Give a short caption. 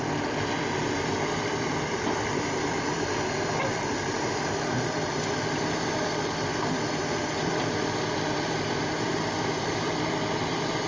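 Heavy diesel engines running steadily: a JCB 3DX backhoe loader close by and a loaded Sonalika 740 DI tractor, with a few sharp knocks scattered through.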